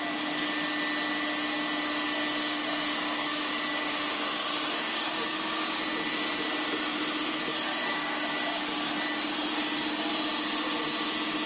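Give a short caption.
MultiCam 1000 Series CNC router spindle cutting foam, with the dust-extraction vacuum on the head running.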